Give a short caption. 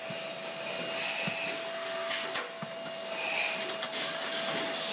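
GN 3021C thermoforming machine running: stretches of steady air hiss alternate with stretches of irregular mechanical clicks and knocks from the cycling forming and trimming stations. The sound breaks off abruptly several times where clips are cut together.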